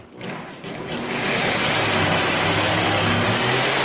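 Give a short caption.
Handheld electric jigsaw sawing a sink cutout through a countertop.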